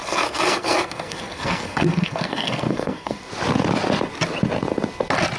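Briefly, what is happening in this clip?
Hand work on a chainsaw's bar and chain while a new saw chain is fitted.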